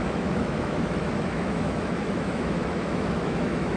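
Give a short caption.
Tangara double-deck electric train pulling out of an underground station platform: a steady, loud rumble of motors and wheels, echoing off the station walls.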